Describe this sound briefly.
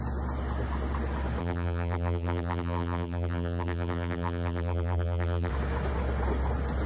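Heavy diesel earthmoving machinery running at work.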